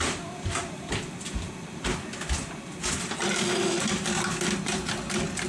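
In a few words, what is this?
frying onions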